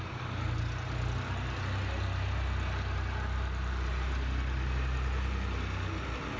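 New Holland 3630 tractor's three-cylinder diesel engine running at low, steady revs as the tractor drives slowly past at close range.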